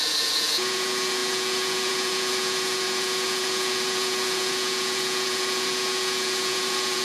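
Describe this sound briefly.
Belt grinder running with a steel chopper blade held against the moving belt, grinding the blade in a series of short cut-together passes over a steady motor hum.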